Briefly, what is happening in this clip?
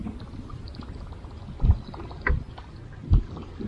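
Small waves lapping against a boat's hull: soft, irregular splashing with a few louder low slaps spread through.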